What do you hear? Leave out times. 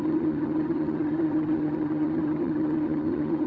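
Tricopter's three motors and propellers buzzing in flight, heard through its onboard camera.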